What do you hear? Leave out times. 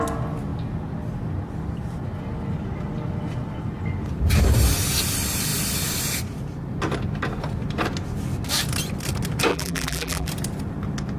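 Clicks of a socket and ratchet working the van's oil drain plug and oil filter housing.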